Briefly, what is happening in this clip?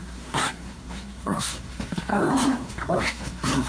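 Two small dogs play-fighting, growling in repeated short bouts.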